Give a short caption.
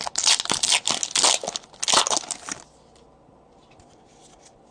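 Panini Select basketball card pack being torn open by hand.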